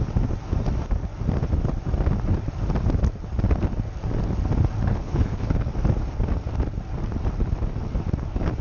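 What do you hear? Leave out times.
Wind buffeting the microphone of a GoPro on a moving road bike: a loud, unbroken low rumble that flutters constantly.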